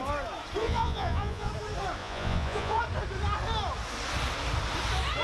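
Several people's voices talking and calling out over one another, too jumbled to make out, with wind rumbling on the microphone.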